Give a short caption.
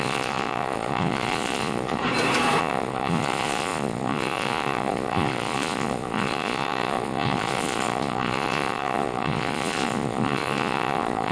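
Kayak paddling ergometer worked at a hard, steady stroke rate.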